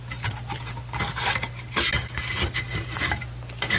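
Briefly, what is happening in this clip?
Sheet-metal case of a Micronta SWR meter being pulled open by hand.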